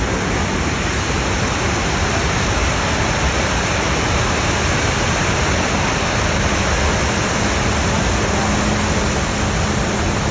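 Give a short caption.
Steady rushing noise of Niagara Falls, heavy water falling into the gorge.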